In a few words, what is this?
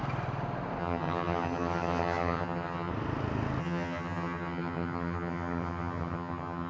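motorbike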